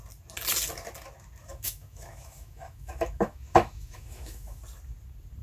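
Hands handling a glossy cardboard eyeshadow palette box: a brief rustle about half a second in, then a few light taps and clicks, the loudest about three and a half seconds in.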